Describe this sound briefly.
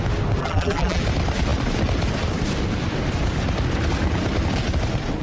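Barrage of anti-aircraft gunfire and explosions: rapid shots packed closely together over a steady low rumble, without let-up.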